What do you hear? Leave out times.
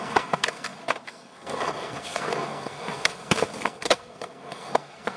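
Skateboard wheels rolling on concrete, broken by many sharp clacks of the board's tail popping and landing.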